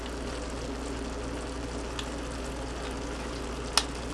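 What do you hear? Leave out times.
Ground beef and vegetables sizzling steadily in a hot pan.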